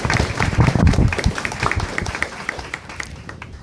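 Applause from the panel and audience: many hands clapping, dying away over the last second.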